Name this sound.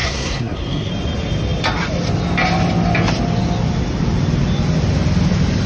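spatula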